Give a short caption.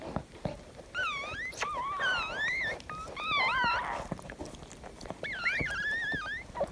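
Newborn puppies squealing.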